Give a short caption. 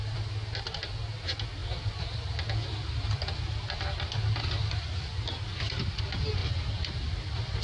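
Newborn macaques suckling at their mother's nipples.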